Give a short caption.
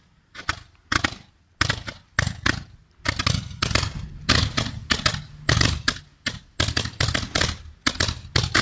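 Fireworks rockets going off.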